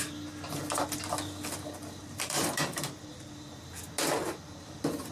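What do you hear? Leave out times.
Irregular clicks, taps and light clatter of hand tools and small parts while an LCD monitor is taken apart for scrap. A screwdriver works on a small circuit board, wire connectors are pulled, and a tool meets the monitor's sheet-steel panel frame.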